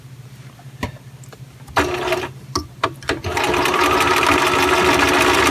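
Bernina 1010 home sewing machine (a basic straight-stitch and zigzag model) stitching through fabric: a few clicks and a brief half-second run about one and a half seconds in, then steady sewing at speed for the last three seconds, stopping at the end.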